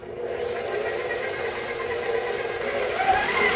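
Electric motor of a tilt-head stand mixer running steadily as it beats the cannoli dough after red wine is added, then cutting off at the end once the dough is mixed.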